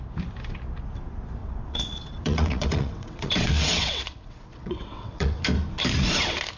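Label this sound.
power tool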